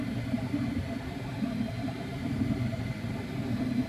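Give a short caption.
FDM 3D printer at work: its stepper motors whirring in short, uneven spurts as the print head moves, over a steady thin whine.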